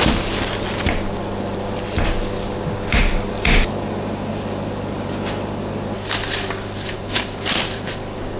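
Hands cutting and handling a log of cookie dough on cling wrap: a series of sharp knocks and clicks, the loudest about three seconds in, over a steady low hum.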